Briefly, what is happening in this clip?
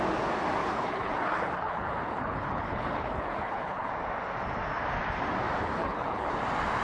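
Motorway traffic: heavy lorries and cars passing at speed, a continuous rush of tyre and engine noise that swells and eases as each vehicle goes by.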